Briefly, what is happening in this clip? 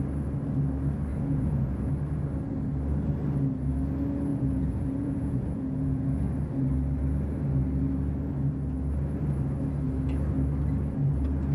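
Engine of an old belt-driven combine harvester running steadily at an even speed.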